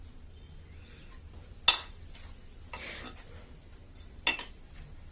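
Ceramic plate clinking sharply twice, about two and a half seconds apart, as hands work a lump of mawa dough on it, with a soft scrape of hand and dough across the plate between the clinks.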